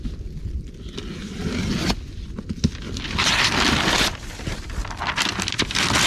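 A cardboard shipping box being forced and torn open by hand: rustling, crinkling and scraping of card, with two longer ripping tears, one about halfway through and a louder one a little later.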